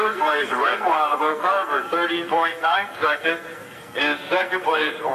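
Speech only: an announcer's voice reading out race results.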